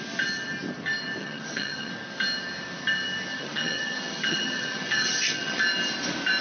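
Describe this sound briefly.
GO Transit diesel-hauled commuter train pulling into the station.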